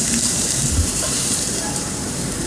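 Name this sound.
grilling meat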